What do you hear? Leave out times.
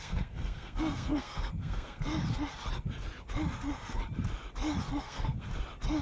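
A runner's heavy, rhythmic breathing, short voiced puffs often coming in pairs, over the regular thud of footfalls on a wet tarmac path.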